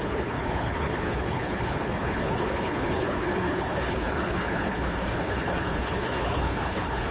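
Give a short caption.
Steady hum of running heavy machinery, with steady low tones and a few faint clicks over it.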